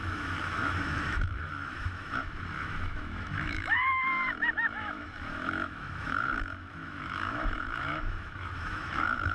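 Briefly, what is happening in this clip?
Motocross dirt bike engine revving up and down again and again through the gears, heard from a helmet camera.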